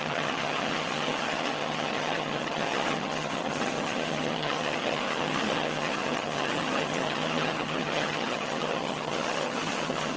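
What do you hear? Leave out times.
Heavy rain beating on a moving car's roof and windshield, heard from inside the cabin as a steady, even hiss.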